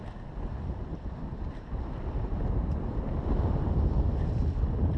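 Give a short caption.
Wind buffeting the microphone over the rush and splash of water along the hull of a Pearson Triton sloop sailing heeled in a fresh breeze.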